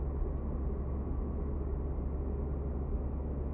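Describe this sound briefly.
Steady low rumble of a car's road and engine noise, heard from inside the moving car's cabin.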